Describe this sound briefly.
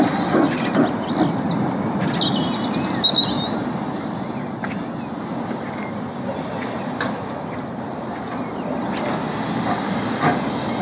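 Hudswell Clarke 0-6-0 saddle-tank steam locomotive starting a train.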